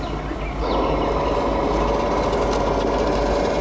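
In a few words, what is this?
RC car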